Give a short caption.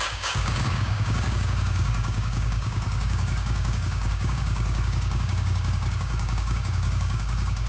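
Ducati Scrambler's air-cooled L-twin engine, breathing through an Akrapovic stainless exhaust with twin conical mufflers, starts up and runs steadily for a long stretch.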